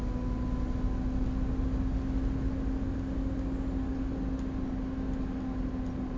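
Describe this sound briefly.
Volvo B7TL bus's engine cooling fan whining like a vacuum cleaner (the 'hoovering' sound), heard inside the upper deck over the engine and road rumble. The whine is steady.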